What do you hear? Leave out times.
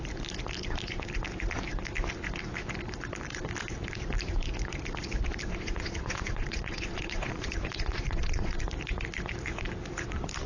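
A cat licking and chewing mashed avocado off a spoon close to a microphone: a long run of small wet clicks and smacks.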